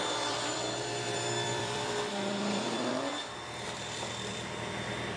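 Table saw ripping a long maple-and-mahogany panel along the fence, the spinning blade and motor running steadily through the cut. A little past halfway a tone rises, then the saw runs on slightly quieter.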